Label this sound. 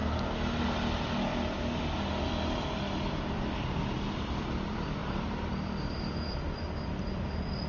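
engine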